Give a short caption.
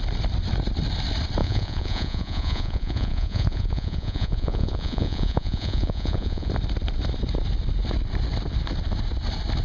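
Mountain bike riding fast over a bumpy dirt trail, heard through a seatpost-mounted action camera: a steady low rumble of tyres and frame vibration with frequent knocks and rattles as the bike hits bumps.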